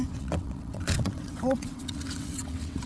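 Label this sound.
electrical connector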